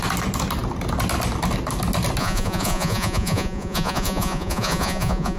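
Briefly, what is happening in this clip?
Typing on a low-profile computer keyboard: a quick, irregular run of key clicks.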